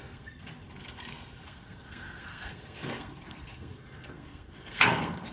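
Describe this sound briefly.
Footsteps and knocks on perforated steel scaffold planks.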